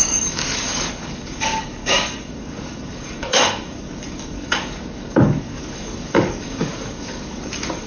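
Office chair parts being handled during assembly: a string of separate hard plastic knocks and clunks, the sharpest a little under three and a half seconds in.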